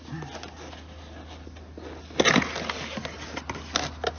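Cardboard box being opened by hand: a short scraping rip about halfway through as the lid comes free, followed by a few light taps and rustles of the flaps and packing. A steady low hum runs underneath.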